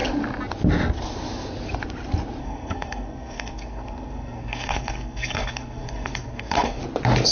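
Hard clear plastic trading-card cases being handled and shuffled by hand, giving a few scattered clicks and taps as they knock together, over faint room hum.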